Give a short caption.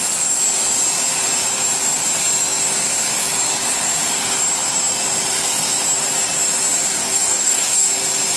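Jet aircraft turbine engines running steadily on the ramp: a constant high whine over an even rushing noise, unchanging in level.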